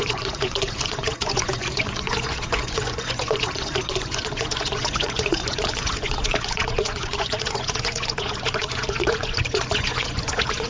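Water trickling and splashing from the spouts of a multi-level cement tabletop fountain into its pools, a steady patter of small splashes, with a faint low hum underneath.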